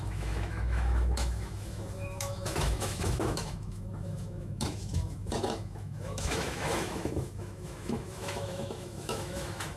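A spoon clicking and knocking against a glass baking dish as cooked fusilli is spooned onto béchamel sauce, in scattered taps with the loudest pair a little over two and a half seconds in. A low steady hum runs underneath.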